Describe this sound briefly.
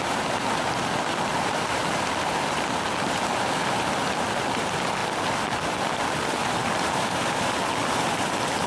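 Steady rushing noise of a muddy river in full flood, mixed with rain falling.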